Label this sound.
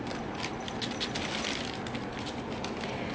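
packing paper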